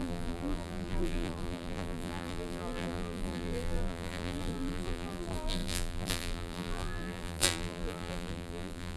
Berlin, Friedrichstr., bookstore - crowded bookstore
same procedure as every year. beeps and murmer and steps ons stairs, christmas bookstore ambience
23 December 2013, ~15:00